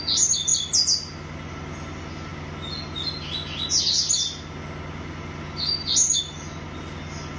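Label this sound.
songbird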